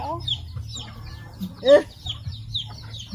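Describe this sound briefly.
A flock of chickens clucking and chirping while they feed.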